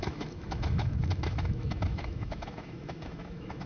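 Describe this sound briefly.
Hoofbeats of a bay Trakehner gelding trotting on a gravel arena, a steady run of light clip-clops on the grit.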